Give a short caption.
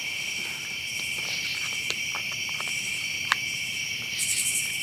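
Steady, continuous high-pitched chorus of night-singing insects such as crickets, with a few scattered sharp clicks and knocks.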